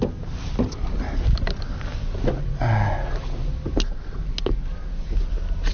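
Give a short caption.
Scattered clicks and knocks over a steady low rumble as someone climbs into a van's interior and moves between the seats.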